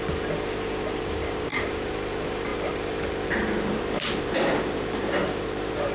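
Scattered small clicks and taps from hands handling fly-tying tools and materials at a hook, the two sharpest about one and a half and four seconds in, over a faint steady hum.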